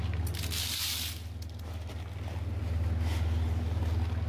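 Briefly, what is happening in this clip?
Rustling and scraping as woven plastic sacks are handled and dry seeds end up on a woven bamboo winnowing tray, over a steady low hum.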